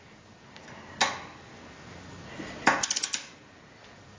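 Torque wrench working on air compressor head bolts: a sharp single click about a second in, then a quick run of five or six ratchet clicks about three seconds in.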